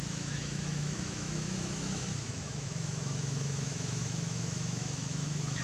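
A steady low engine drone that holds level throughout, with no break or change.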